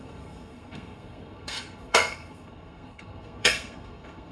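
A metal cooking pot and metal tongs clanking and scraping as food is tipped out onto a plate and the pot is set back on a portable gas stove: a few light knocks, with two sharp louder clanks about two and three and a half seconds in.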